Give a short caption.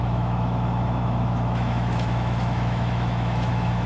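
Caterpillar C13 inline-six turbo diesel of a Freightliner M2 digger truck idling steadily, a low even drone that does not change.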